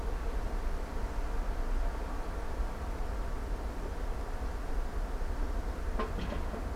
few meters below reflector, winter